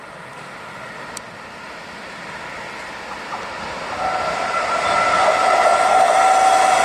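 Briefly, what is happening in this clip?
DB class 146 electric locomotive and its double-deck regional coaches approaching and passing, the running noise growing steadily louder.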